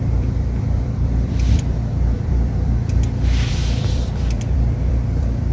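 2014 Nissan Altima's 2.5 L four-cylinder engine idling, heard inside the cabin as a steady low rumble with an uneven pulse. A few light clicks come over it from a finger tapping the scan tool's touchscreen.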